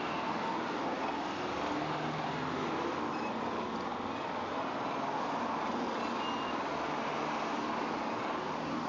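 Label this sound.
horse hooves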